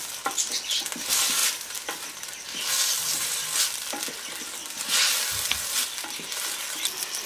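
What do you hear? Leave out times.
Diced nopales with tomatillo frying in a little hot oil in a clay cazuela. They sizzle in swells as a wooden spoon stirs them, with light knocks of the spoon against the pot.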